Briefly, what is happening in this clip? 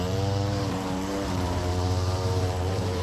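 Small two-stroke string trimmer engine (Echo SRM-225) idling steadily.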